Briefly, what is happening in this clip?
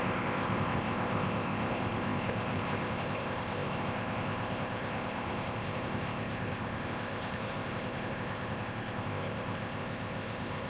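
John Deere 8100 tractor's six-cylinder diesel running steadily under load, driving a John Deere 946 rotary disc mower-conditioner that is cutting hay.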